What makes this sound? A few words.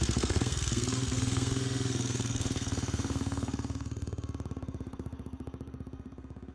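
motorcycle engine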